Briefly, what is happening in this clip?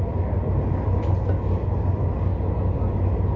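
Passenger train running, heard from inside the carriage: a steady, even noise with a constant low hum and a couple of faint clicks.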